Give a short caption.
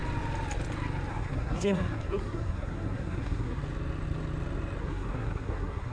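Motorcycle engine running at idle: a steady low rumble.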